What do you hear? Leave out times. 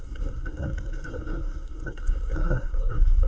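Water lapping and sloshing against the hull of a small wooden outrigger canoe adrift at sea: a low rumble that rises and falls, with scattered small knocks.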